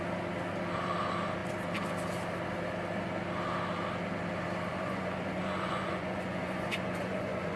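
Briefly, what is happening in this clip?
Steady background hum from room equipment.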